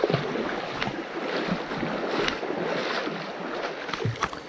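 Shallow creek water running and splashing around feet wading in it, a steady rushing wash with a few light knocks.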